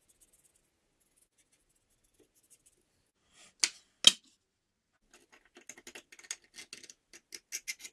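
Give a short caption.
Hand-tool scraping and scratching strokes on the steel cleaver blade, uneven and in short runs, after two sharp clicks.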